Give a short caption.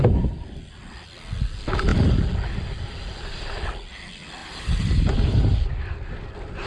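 A BMX bike rolling fast along a dirt-jump line, with wind buffeting the action-cam microphone in repeated low rumbling swells and tyre noise on the dirt.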